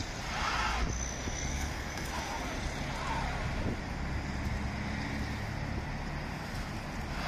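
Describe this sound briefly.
Vehicle engine running, its low rumble rising and falling in strength, with a few short, sharp sounds over it.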